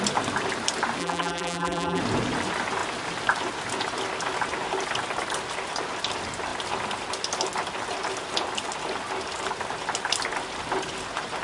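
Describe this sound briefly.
Steady summer rain falling, with many separate drops striking close by, scattered sharp ticks over an even wash of rain noise.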